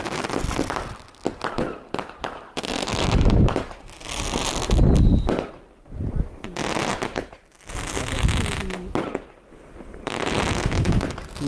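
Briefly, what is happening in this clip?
Category 2 consumer fireworks going off.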